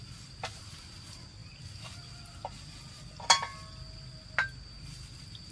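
Crickets trilling steadily at a high pitch, with a few sharp clinks, the loudest about three seconds in, each leaving a short ringing tone.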